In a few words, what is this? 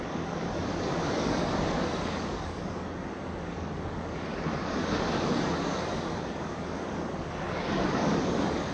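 ocean waves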